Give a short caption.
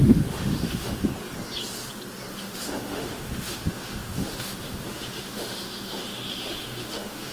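Small birds chirping on and off.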